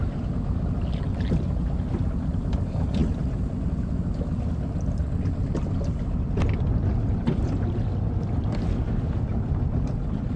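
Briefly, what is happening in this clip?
Steady low rumble of a small fishing boat running, with now and then a sharp knock.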